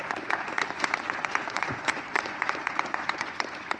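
A small crowd applauding, with individual hand claps standing out sharply over the steady patter of clapping.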